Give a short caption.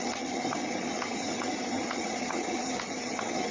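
Pulsed TIG welding arc from a Migatronic PI200 inverter.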